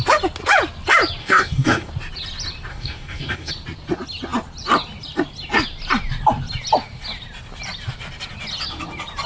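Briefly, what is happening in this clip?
Animal calls: loud, short pitched calls in quick clusters.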